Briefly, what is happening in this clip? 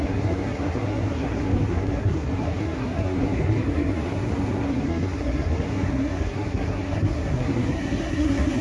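MÁV class 480 electric locomotive and its passenger coaches rolling slowly past and away.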